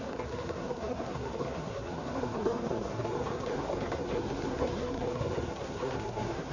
Nova Gorica, Slovenija - Žleb za Bevkovim trgom
The rain gutters furious vomit.